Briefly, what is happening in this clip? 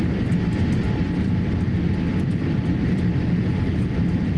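Steady cabin noise inside a Boeing 787-8 airliner on final approach: a low rumble of engines and airflow with a thin steady whine over it.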